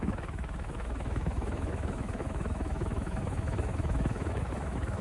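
Helicopter rotor and engine noise heard from aboard the aircraft: a steady, fast rhythmic chop.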